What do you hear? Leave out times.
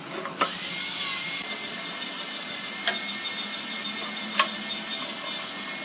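A steady mechanical hiss from a machine running in the workshop, with a few light sharp knocks and clicks as the wooden slats are handled and clamped.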